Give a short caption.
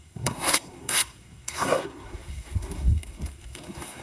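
A steel trowel repeatedly scooping wet, gravelly concrete from a mortar tub and scraping it into the hollow cells of a concrete-block wall.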